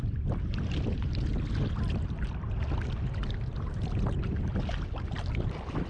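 Sea kayak paddled through wind-driven chop: water splashing and slapping against the hull and paddle, under a heavy low rumble of wind buffeting the microphone.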